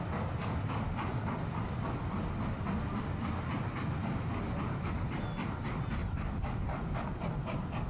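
A passing steam-hauled passenger train, its coaches rumbling along the track below with a rapid, even clatter of wheels on rail as the last carriages run away.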